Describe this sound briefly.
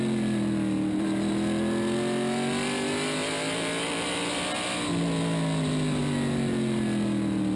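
SK modified race car's V8 engine at racing speed, heard from inside the cockpit.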